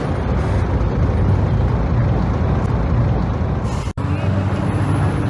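Steady city road traffic: the hum of car engines and tyres. It cuts off abruptly about four seconds in and picks up again as similar street traffic noise, with a brief voice near the end.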